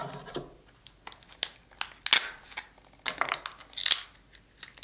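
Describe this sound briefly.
Boiled king crab leg shell being cracked and snapped apart by hand.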